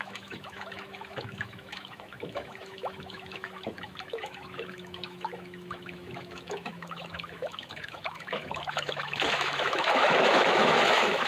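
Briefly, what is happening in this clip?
Water splashing and sloshing close by.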